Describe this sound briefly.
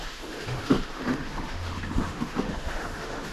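Stream water trickling steadily, with occasional soft thumps.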